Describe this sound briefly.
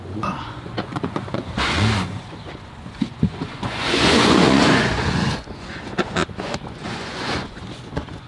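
Handling noises as a large cardboard box holding an exhaust system is carried and loaded into a pickup truck's back seat: scattered knocks and clicks.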